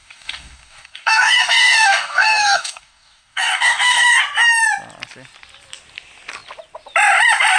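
Gamefowl roosters crowing three times, each crow about a second and a half long; the third crow is cut off short near the end.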